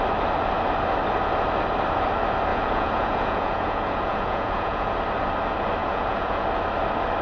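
Electric locomotive running as it approaches slowly, a steady hum with no sudden knocks or horn.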